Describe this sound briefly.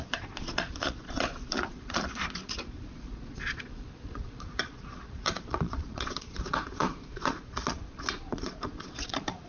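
Small clicks and taps of hands working screw-in rubber feet out of the metal base plate of a plastic switch box and setting them down on a wooden bench.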